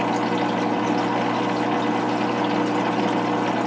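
Aquarium pump running: a steady hum with an even wash of moving water.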